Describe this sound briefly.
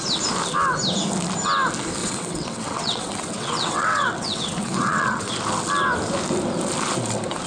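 Outdoor ambience with birds calling.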